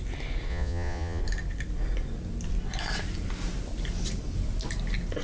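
A person chewing a jelly bean close to the microphone: scattered wet mouth clicks and smacks.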